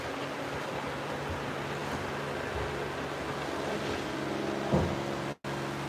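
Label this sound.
room noise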